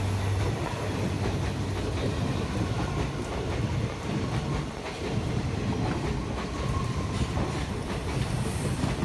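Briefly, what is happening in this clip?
Indian Railways ICF passenger coaches passing close on the adjacent track: a steady loud rumble with wheels clacking over rail joints.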